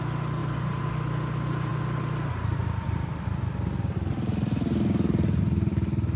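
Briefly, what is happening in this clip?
Motorcycle engine running steadily under way, heard from the rider's seat.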